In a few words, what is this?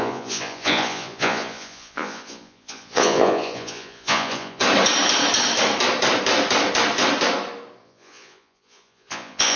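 body slapper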